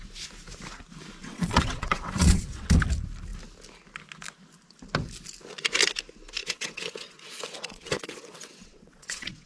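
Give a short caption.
Irregular knocks, thumps and rattles of a small bass being landed and unhooked in a canoe.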